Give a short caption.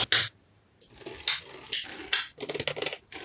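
Small magnetic balls clicking as they snap together, in quick clusters of sharp clicks with short pauses between them.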